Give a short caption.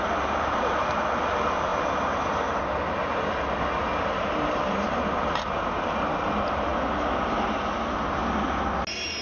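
High Speed Train moving out.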